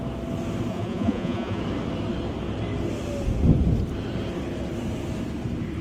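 Distant combines and a tractor with a grain cart running across a field: a low steady machinery rumble with faint engine tones, one dipping slightly in pitch about three seconds in. Wind on the microphone, with a brief louder buffet at about three and a half seconds.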